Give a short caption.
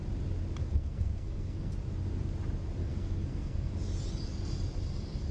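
Inside a moving long-distance coach: a steady low engine and road rumble with a constant hum.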